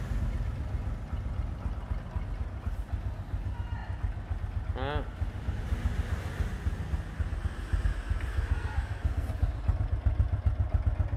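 Small motorcycle engine idling with a steady, rapid low pulse that grows a little louder near the end.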